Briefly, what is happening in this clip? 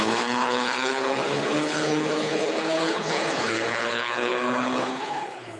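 Race car engine revving hard, its pitch climbing and dropping again and again through gear changes and corners, with some tyre squeal.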